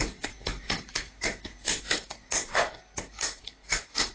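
Hands slapping a lump of soft clay back and forth to pat it into a smooth ball: quick, regular pats, about four a second.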